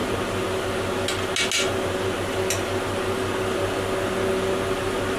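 A few light clinks of a metal spoon on a glass bowl and plate: a quick cluster about one and a half seconds in and one more near three seconds, over a steady fan hum.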